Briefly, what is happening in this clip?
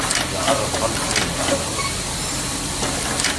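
LX-836 outsole stitching machine sewing round the sole of a sandal.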